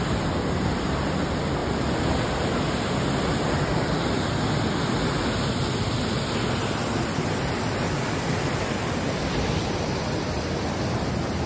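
Waterfall cascading down rocks into a churning pool, a steady rush of falling water close to the microphone.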